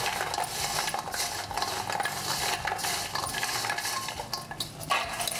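A hand tossing crisp fried maida biscuits in a steel bowl: a continuous rattle and clatter of the hard pieces knocking against each other and against the metal.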